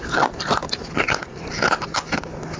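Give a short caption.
Someone biting and chewing a hard, crunchy piece of food close to a clip-on microphone: a steady run of sharp, irregular crunches and crackles.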